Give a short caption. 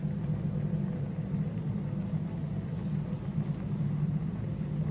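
A pot of budae jjigae coming to the boil on an induction cooktop: a steady low hum under a noisy, bubbling haze.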